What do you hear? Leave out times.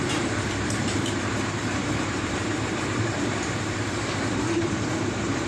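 Steady background noise, a constant rumbling hiss that never lets up, with a few faint clicks of chopsticks against plates and bowls.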